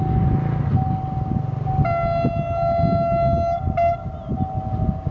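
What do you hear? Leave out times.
Level-crossing warning signal sounding a steady, regularly interrupted tone.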